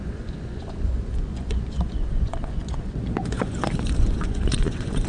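Scattered sharp clicks and wet crackles from a sea urchin being cleaned out by hand, its shell and spines snapping; they grow denser and louder from about halfway through.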